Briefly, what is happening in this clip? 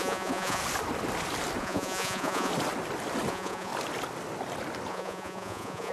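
Legs in waders pushing through a shallow mountain stream: irregular splashing steps over the steady rush of flowing water.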